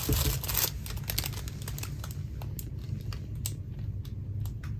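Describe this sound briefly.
Clear plastic packaging of disposable hotel slippers crinkling and rustling as it is handled, in several spells with small clicks, over a steady low hum.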